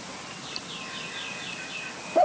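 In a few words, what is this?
puppy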